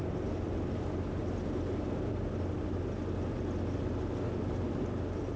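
Steady engine and road noise heard inside a 22-foot Lazy Daze motorhome's cab while it drives at highway speed, a continuous low drone that dips slightly near the end.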